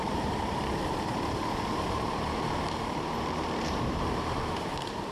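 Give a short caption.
Onboard sound of a racing go-kart at speed: a steady rushing, rattling noise under a motor whine that rises and falls in pitch as the kart accelerates and slows through the corners.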